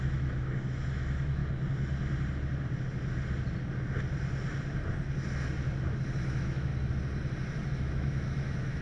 Riemst, Belgium - Boats on the Albertkanaal
On a sunny morning, two boats are passing on the Albertkanaal. In first, Figaro from Oupeye, Belgium, (MMSI 205203890, no IMO) a cargo ship, and after Phoenix from Ridderkerk, Netherlands, (MMSI: 244630907, no IMO) an engine dumper.